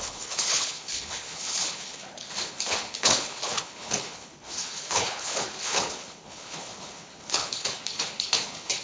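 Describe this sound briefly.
Cardboard, tape and plastic bubble wrap being cut and pulled off a packed car seat: irregular rustling, crinkling and tearing with scattered knocks.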